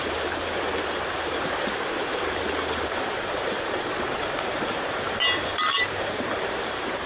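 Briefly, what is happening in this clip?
Steady rush of a flowing stream, broken by a few sharp clinks.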